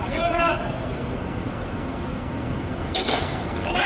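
A brief shout from a player about half a second in, then about three seconds in a single sharp crack of a bat hitting the pitched ball, with voices breaking out just after.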